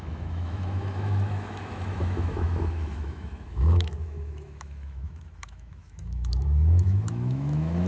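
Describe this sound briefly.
BMW M4 G82 twin-turbo straight-six exhaust on a cold start, resonators still fitted.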